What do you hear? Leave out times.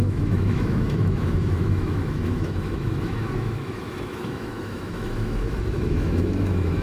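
Car driving, heard from inside the cabin.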